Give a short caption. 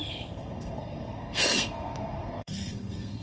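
Metal parts of a Great States hand reel mower clinking, knocking and scraping as it is handled and put back together.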